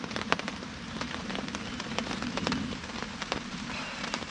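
Rain falling, with many separate drops striking a nearby surface as sharp ticks over a steady hiss.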